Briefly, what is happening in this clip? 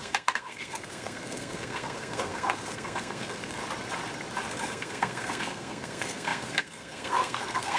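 Plastic deco mesh rustling and crinkling as it is handled and worked onto a wire wreath frame, with scattered small clicks and taps throughout.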